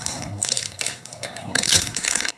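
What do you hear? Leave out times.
A Boomer jelly sweet's foil-lined plastic wrapper crinkling and tearing as fingers pull it open and peel it back.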